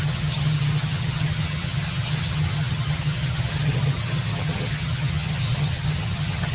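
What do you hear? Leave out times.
Outdoor background noise.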